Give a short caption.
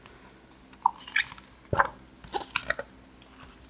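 A picture book's page being turned and the book handled: a few short paper rustles and clicks.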